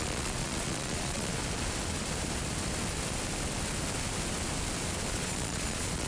water spraying out of a nozzle of a hose sprinkler. interesting combination of different water sound. water dripping from the hose, heavy drops hitting the ground to the left and noise of the spray on the right. (roland r-07)